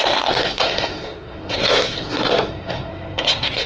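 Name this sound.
paper bag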